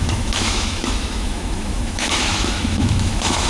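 Badminton rackets striking a shuttlecock back and forth in a women's doubles rally: about four sharp hits at uneven intervals, over a low arena hum.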